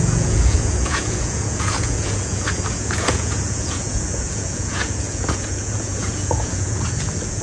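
Outdoor ambience: a steady high-pitched insect chorus with scattered light clicks and ticks.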